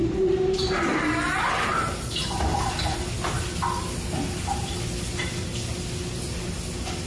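A sponge in a rubber-gloved hand scrubbing a porcelain washroom sink, with short rubbing squeaks and small knocks, over a faint steady hum. A brief squeal with sliding pitch about a second in is the loudest sound.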